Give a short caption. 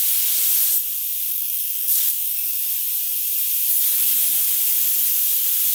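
Neiko 31207A HVLP mini gravity-feed spray gun hissing steadily as compressed air atomizes paint, with a few short, louder puffs along the way.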